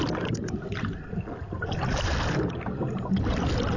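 Underwater sound of a diver's exhaled air bubbling out of the regulator on a surface-supplied hookah system, over a steady rush of water. A louder, hissier burst of bubbling comes about two seconds in.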